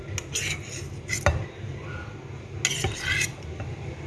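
Metal knife scraping and clinking against a ceramic bowl as cubes of set jelly are pushed off it, in a few short scrapes and taps, the sharpest about one and a half seconds in.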